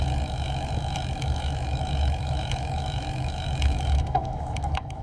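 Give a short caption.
Steady rumble of wind and tyre noise from a bicycle being ridden along a tarmac lane, picked up by a GoPro, with many small clicks and rattles.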